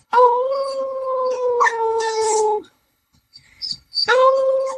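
A person and a mixed-breed dog howling together: two long, slightly falling howls with a pause of about a second and a half between them.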